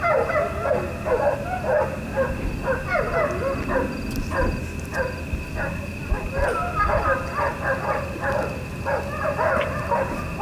the dogs of a nearby farm went crazy about something, some from the village responded
(Sony PCM D50, Primo EM172)